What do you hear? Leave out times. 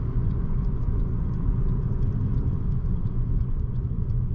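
A 1992 Nissan March's small four-cylinder engine heard from inside the cabin on the move, running over steady road and tyre noise.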